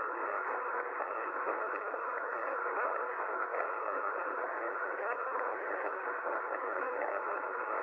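Yaesu FT-450 transceiver receiving in USB on CB channel 27: a steady, loud rush of static hiss squeezed into the narrow voice-band filter, with no station coming through.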